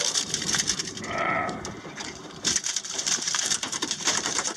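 A freshly landed spotted mackerel flapping on the aluminium floor of a dinghy: a rapid, irregular patter of slaps and knocks against the metal, densest in the second half.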